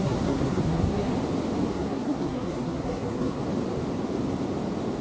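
Steady rushing noise of river water at a waterfall, mixed with wind on the microphone.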